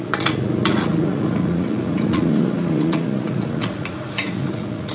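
Sharp metallic clinks and taps from stainless-steel motorcycle silencer parts as a perforated core packed with glass wool is handled and fitted into its canister, over a steady low mechanical drone that swells for the first few seconds.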